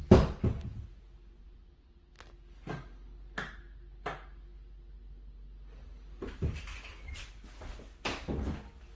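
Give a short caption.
Knocks and clicks as a bathroom door is pushed open and someone walks in on a tile floor.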